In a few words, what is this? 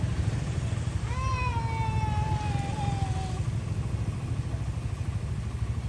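monkey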